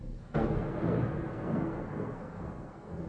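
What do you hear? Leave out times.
Thunderclap.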